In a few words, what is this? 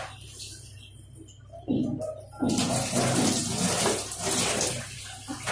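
water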